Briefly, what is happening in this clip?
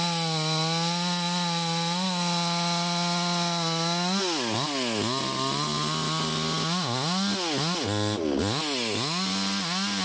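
Supmix 60cc two-stroke chainsaw at full throttle, rip cutting Douglas fir lengthwise along the grain. Its high, steady engine note sags briefly and recovers several times as the chain loads up in the cut.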